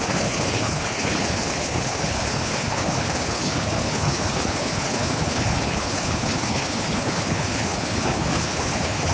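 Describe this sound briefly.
Water cascading over low sandstone ledges of a natural waterfall into shallow pools: a loud, steady rushing roar with no breaks.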